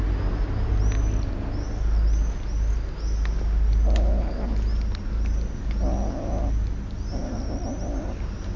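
Kittens eating wet cat food from a plastic tub, with a few short bursts of chewing and smacking about halfway through. A run of high, short chirps repeats over it, above a steady low rumble.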